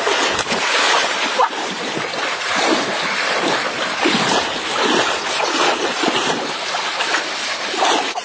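Steady splashing and churning of river water, broken by many short splashes, as a person wades fast through it and a goose flaps on the surface.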